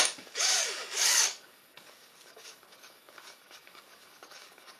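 Cordless drill run in three short bursts against a bolt on an ATV's clutch cover, its motor pitch rising and falling within a burst, followed by faint knocks of handling.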